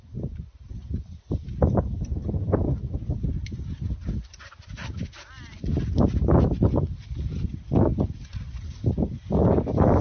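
Irregular, uneven bursts of dog sounds and voices on an outdoor trail, over a low rumble of wind on the microphone.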